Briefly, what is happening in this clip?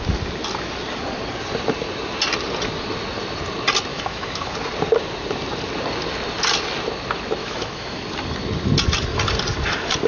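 Metal ladle stirring a thick chicken and vegetable curry in a stainless steel pot: irregular clinks, scrapes and knocks of the ladle against the pot, over a steady hiss.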